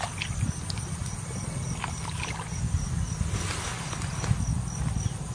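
Bare feet and hands sloshing and groping in shallow muddy water, with small splashes and squelches. Underneath run a steady low rumble and a faint high chirp repeating about three times a second.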